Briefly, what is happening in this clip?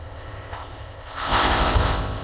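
Harsh noise performance: a dense, continuous wall of amplified contact-microphone noise from objects such as chains and sheet metal.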